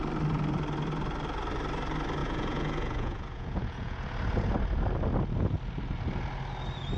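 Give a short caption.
John Deere utility tractor's diesel engine running steadily at low revs as it pulls a John Deere 7000 corn planter.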